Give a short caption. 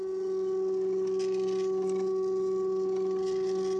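NEMA 17 stepper motor driving a 3D-printed herringbone gear winch that winds the cables of a chicken coop ramp: a steady, multi-pitched electric whine.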